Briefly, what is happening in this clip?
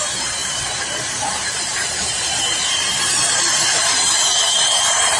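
Toy trains running on plastic track, their small motors and gears whirring with wheel rattle.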